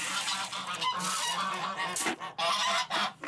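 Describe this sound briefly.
A flock of white domestic geese honking loudly, gathering to be fed.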